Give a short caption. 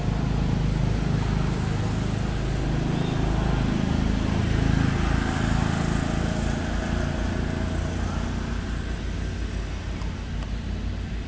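Steady low rumble with an even hiss over it.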